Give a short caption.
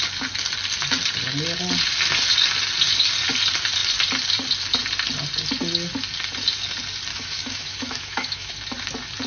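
Dried anchovies (ikan bilis) frying in hot oil in a wok, a steady sizzle full of fine crackles as they crisp. A spatula stirs them in the wok at times.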